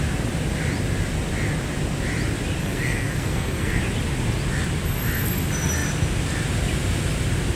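An animal's short call repeated evenly, about once every two-thirds of a second, a dozen times over, over a steady low rumble.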